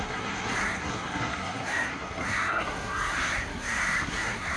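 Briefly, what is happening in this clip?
Loaded freight train rolling past with a steady rumble and clatter of wagons, while crows caw again and again. A thin high squeal comes and goes.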